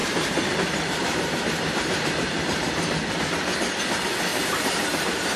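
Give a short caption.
Long rake of open-top freight wagons rolling past: a steady rumble of wagon wheels on the rails, with clickety-clack over the rail joints.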